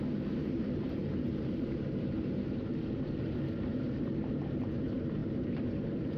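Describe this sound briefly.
A steady, loud, low roar with a constant hum, unchanging throughout.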